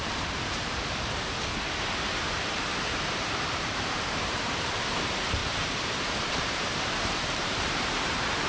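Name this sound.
waterfall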